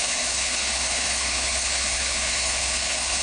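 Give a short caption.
Leister Triac ST hot air gun running steadily, its blower motor, on a rewound burnt-out stator, pushing a steady rush of hot air with a thin whine over it.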